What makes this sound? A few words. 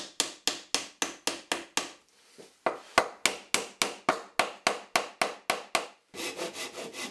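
hand saw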